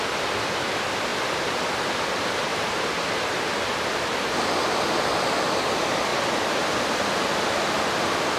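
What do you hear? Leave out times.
Water pouring over a river weir.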